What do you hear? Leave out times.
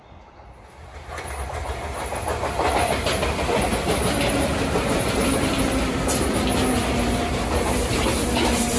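Sotetsu 9000-series electric commuter train running into the station past the camera and slowing to a stop. Its wheels clack over the rail joints, and its motor whine falls in pitch as it brakes.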